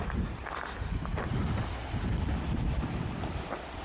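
Wind buffeting the camera's microphone: an uneven low rumble that rises and falls with the gusts.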